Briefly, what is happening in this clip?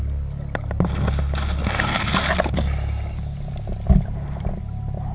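Underwater sound picked up by a diving camera: a muffled low rumble.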